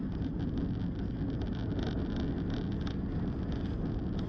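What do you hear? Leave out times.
Diesel locomotive running as it rolls slowly along the track: a steady low rumble with wind buffeting the microphone.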